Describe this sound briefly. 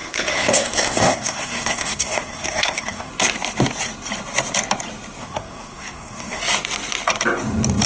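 Hands handling a power adapter's cable and a plastic router on a wooden desk: scattered clicks, knocks and rustles.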